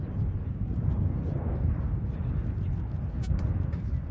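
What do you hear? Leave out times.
Sukhoi Superjet 100's twin PowerJet SaM146 turbofan engines heard in flight.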